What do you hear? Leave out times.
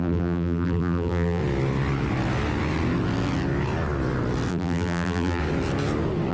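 A field of pit bike engines running and revving on the starting line.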